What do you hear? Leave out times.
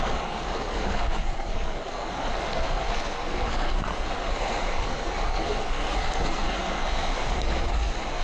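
River rapids rushing and churning right at the microphone, with water splashing against the float it rides on and a heavy low rumble throughout.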